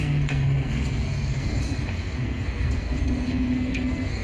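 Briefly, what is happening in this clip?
Cabin sound of a trolley bus under way: a steady low rumble with scattered sharp clicks and rattles.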